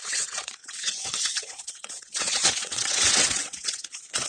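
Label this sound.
pack wrapper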